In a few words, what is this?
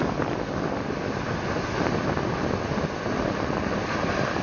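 wind and water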